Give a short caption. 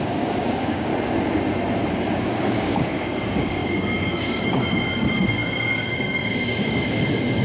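JR West 287 series electric limited express pulling out of the station: a steady rumble with clicking wheels over rail joints.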